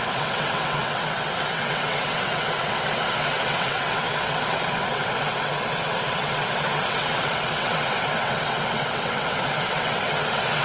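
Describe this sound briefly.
Westland Sea King helicopter ground-running with its rotors turning, its twin Gnome turboshaft engines giving a steady loud whine over the rotor and engine noise, with a thin high tone held throughout.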